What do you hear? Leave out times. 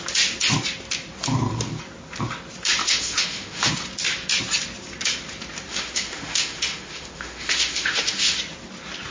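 Two Cardigan Welsh Corgis tugging at a toy between them: quick runs of sharp clicks and scrabbles of claws on a hardwood floor, with a few short low growls.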